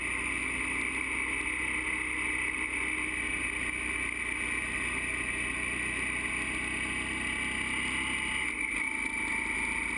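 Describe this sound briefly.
Motorcycle engine running at road speed, picked up on the bike itself, mixed with steady wind rush; the engine note rises and falls with the throttle through the bends.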